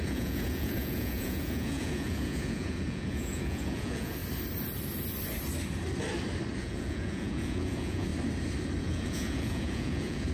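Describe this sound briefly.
Freight cars of a CSX mixed manifest train (hoppers, a tank car, covered hoppers) rolling past close by through a grade crossing. The sound is a loud, steady rumble of wheels on rail that does not let up.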